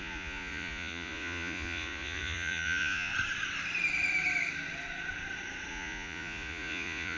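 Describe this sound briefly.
Indoor go-karts racing: a steady kart engine note, with other karts' pitches rising and falling as they pass.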